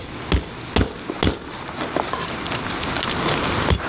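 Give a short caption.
Hammer driving 16-penny nails through the holes of a metal temporary roof anchor into the roof.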